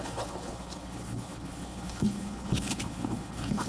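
Handling noise on a worn microphone being adjusted at the ear: soft rustling with a few dull knocks, the loudest about two seconds in and more near the end.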